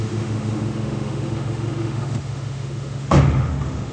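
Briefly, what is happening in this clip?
Dump trailer's 12-volt electric hydraulic pump running with a steady hum as the dump bed is lowered.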